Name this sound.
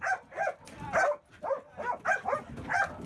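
dog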